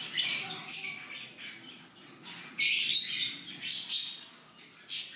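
A flock of small parrots, budgerigars and lovebirds, squawking and chattering in a quick run of loud, shrill calls that starts after a moment of silence.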